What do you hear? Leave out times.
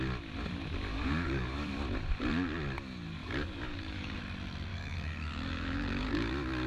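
A Yamaha YFZ450 sport quad's single-cylinder four-stroke engine under hard riding, revving up and falling back again and again as it accelerates, shifts and backs off for the track, heard close from the rider's helmet camera over wind noise.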